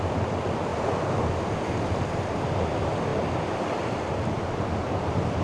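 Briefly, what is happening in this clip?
Sea waves washing onto the shore, a steady noise, with wind buffeting the microphone.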